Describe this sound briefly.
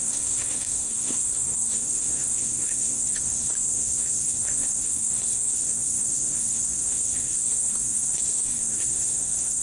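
Someone eating French fries: scattered small clicks and crackles of chewing and of fingers rustling the paper fries bag, over a steady high hiss.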